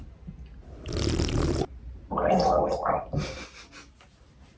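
A person's gurgling mouth and throat sounds in two short noisy bursts about a second apart, made while tasting a drink.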